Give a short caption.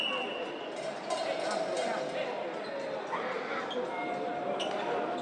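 Indoor handball game play.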